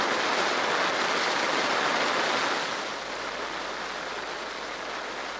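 Heavy rain pouring onto flooded farmland as a steady hiss of rain on standing water. It drops noticeably quieter about two and a half seconds in.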